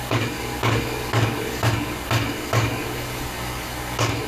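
Sharp knocks on a vape pod's metal casing, struck with a screwdriver handle while the pod is being taken apart. About two knocks a second, six in a row, then a pause and two more, over a steady low hum.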